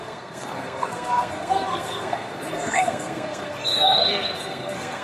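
Background noise of a large indoor wrestling arena: scattered distant voices, a few short squeaks, and a brief high steady tone about four seconds in.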